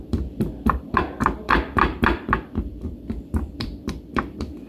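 A small blue mixing spoon stirring not-yet-melted chocolate in a glass bowl, clicking against the glass about three or four times a second. The clicks are loudest in the middle and fade toward the end.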